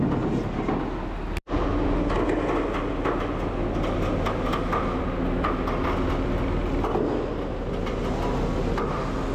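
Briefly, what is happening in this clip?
Diesel engine of a slide-bed tow truck running steadily under load, driving the hydraulic winch that drags a derelict Ford tractor up the tilted deck.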